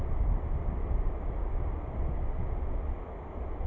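Wind blowing across the camera's microphone: a rough, rumbling rush that rises and falls in gusts.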